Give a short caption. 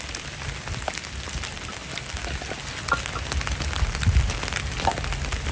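Small campfire of damp wood crackling and sizzling, with scattered soft pops and ticks at irregular times over a low rumble.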